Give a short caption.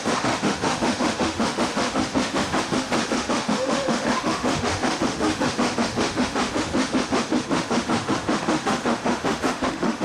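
Steam locomotive working hard, its exhaust thrash a steady, rapid beat of chuffs, heard from a carriage window behind the engine with the train's running noise mixed in.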